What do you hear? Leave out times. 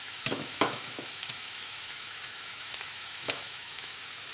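Chopped onions and whole spices sizzling steadily in hot oil in a nonstick kadhai as ginger-garlic paste is added. A handful of sharp clicks, as utensils knock against the pan, are spread through it.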